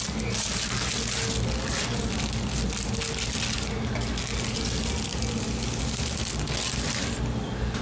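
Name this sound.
plastic sheet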